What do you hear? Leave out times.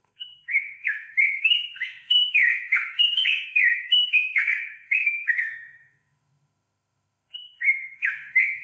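Yellow-vented bulbul (trucukan) singing.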